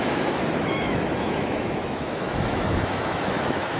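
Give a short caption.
Small ocean waves breaking and washing up a sandy beach, with wind buffeting the microphone now and then.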